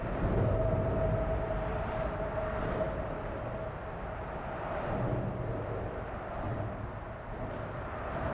berlin, bundesplatz: unter autobahnbrücke - the city, the country & me: under motorway bridge
strange and unfriendly place: unlighted parking under motorway bridge, suburban train arrives at the station close to the bridge
the city, the country & me: april 10, 2013
Berlin, Deutschland, European Union